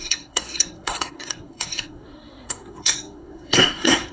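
A spoon scraping and clinking against bowls as a thick mayonnaise dressing is scooped out and scraped onto salad: a run of light clicks, then two louder knocks near the end.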